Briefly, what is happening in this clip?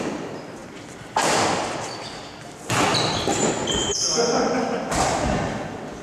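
Doubles badminton rallies in a large, echoing sports hall.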